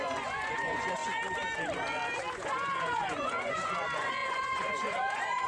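Many young children's voices calling out over one another in long, drawn-out shouts, with light slaps of hands high-fiving.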